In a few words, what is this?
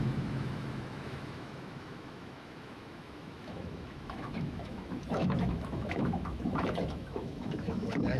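thunder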